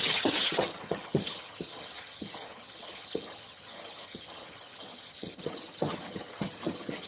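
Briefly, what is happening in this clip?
Aerosol spray-paint can hissing steadily as paint is sprayed in passes, with a few short knocks and rattles in between.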